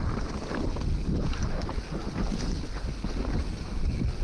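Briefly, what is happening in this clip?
Wind buffeting the microphone of a bike-mounted action camera while a mountain bike rides fast down a rough dirt forest trail, with tyre rumble and frequent rattles and knocks from the bike over roots and bumps.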